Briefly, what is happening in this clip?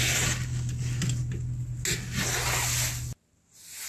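Rustling and small clicks of hands handling and twisting speaker wires at a woofer's terminals and crossover board, in irregular bursts.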